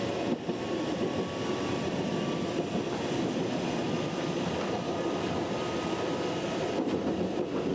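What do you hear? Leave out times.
Fukui Railway Series 880 electric train running, heard from the driver's cab: a steady rumble of wheels on rail with clicking over rail joints, and a faint motor whine that rises slowly in pitch as the train gathers speed.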